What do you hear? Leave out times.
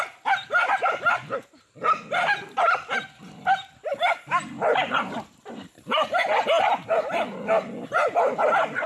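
A pack of dogs barking in a nonstop, overlapping chorus, several at once, with only brief pauses: agitated barking at a python they have surrounded.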